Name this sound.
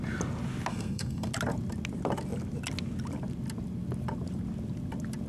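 fish landing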